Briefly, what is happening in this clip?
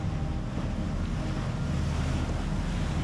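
Canal passenger boat passing close at speed.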